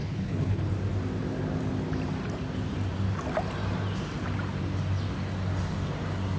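A steady low engine hum, with a brief high chirp about halfway through.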